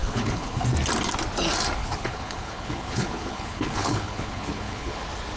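Scattered clicks, knocks and rustles of handling, with the busiest stretch between about a half and one and a half seconds in and the last clicks a little after four seconds; after that only faint background remains.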